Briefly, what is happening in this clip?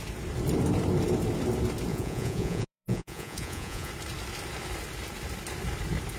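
Steady rain in a thunderstorm.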